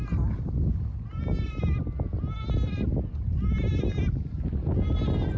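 A goat bleating four times, each call about half a second long with a quavering pitch, over a low rumble of wind on the microphone.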